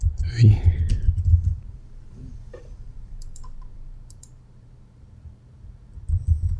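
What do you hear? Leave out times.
Sparse computer keyboard key clicks as code is typed, over a low steady hum.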